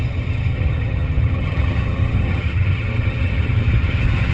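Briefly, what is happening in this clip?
Motorcycle engine running under way, its pitch rising and falling with the throttle, under heavy wind buffeting on the microphone.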